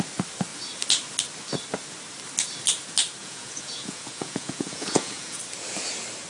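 A person snapping their fingers, five sharp snaps in two quick groups, among softer small clicks and taps.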